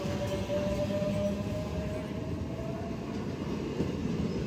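Electric MEMU passenger train rolling past close by: a steady rumble of the coaches and their wheels on the track. A faint, slightly falling whine runs through the first half.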